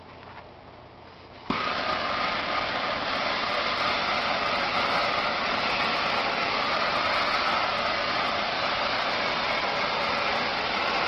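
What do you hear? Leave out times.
Handheld gas torch burning with a steady hiss as its open flame heat-shrinks window tint film on a car's back window.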